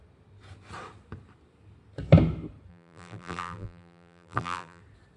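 Large kitchen knife slicing through tomatoes and knocking down onto a wooden cutting board: about five separate cuts roughly a second apart, the one a third of the way in the loudest.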